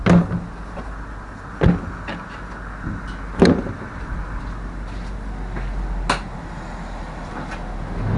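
Four sharp knocks a second or two apart, things being set down in a garage, then a metal up-and-over garage door swinging down with a rumble that builds over the last two seconds.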